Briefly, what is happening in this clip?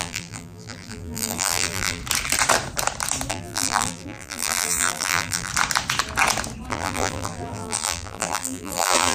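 Foil wrapper of a Pokémon Brilliant Stars booster pack crinkling and tearing as it is worked open by hand.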